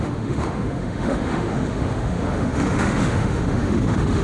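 Motor vehicle engines running in the street, a steady rumble that grows louder over the last couple of seconds.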